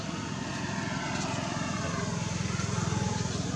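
An engine running steadily, swelling to its loudest about two and a half seconds in and then easing off.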